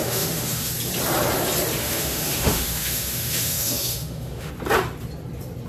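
Water running from a kitchen tap, shut off about four seconds in, with two knocks: one partway through and a louder one about a second after the water stops.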